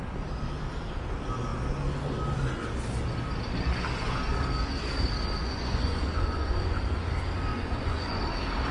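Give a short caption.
City street traffic passing, with gusting wind rumbling on the small camera microphone.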